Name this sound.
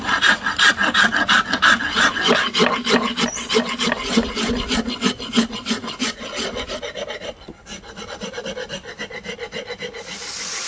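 file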